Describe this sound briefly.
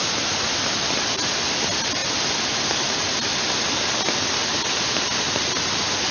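Heavy rain pouring down in a steady hiss onto floodwater covering a paved path, with no let-up or change.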